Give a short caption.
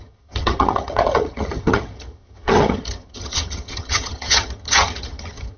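Trading-card packaging being torn open and handled: irregular tearing and crinkling of box wrapper and card packs.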